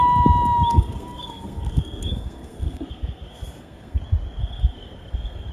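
Common loon wailing: one long note that slides up and holds for about a second, then fades away. A steady chorus of short, high chirps runs behind it.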